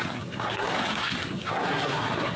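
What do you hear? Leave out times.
Shallow water splashing and sloshing in irregular surges as a person in waders wades through it, pushing an inflatable kayak.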